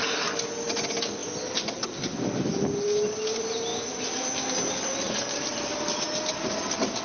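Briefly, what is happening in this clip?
Steel family roller coaster car running along its track, heard from on board.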